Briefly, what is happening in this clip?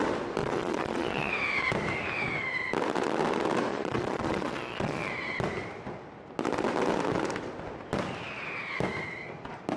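Fireworks display.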